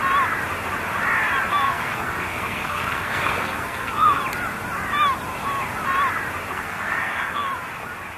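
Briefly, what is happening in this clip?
A flock of birds calling: many short rising-and-falling calls, one after another, over a steady background hiss.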